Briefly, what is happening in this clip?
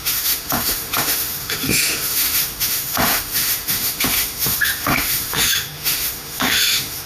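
Metal spoon scraping and tapping against a glass baking dish while flaking and mixing canned tuna: quiet, with irregular sharp clicks scattered through it.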